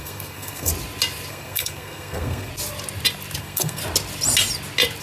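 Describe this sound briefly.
A hand shifting potato chunks among marinated chicken pieces in a pot: scattered small clicks and soft knocks.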